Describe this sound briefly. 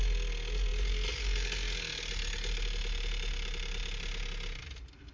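Dirt bike engine running while the bike rides over lake ice, with a steady low rumble.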